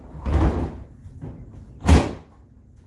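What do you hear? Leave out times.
Hard-plastic Ryobi LINK tool box being handled and pressed down onto the box below it.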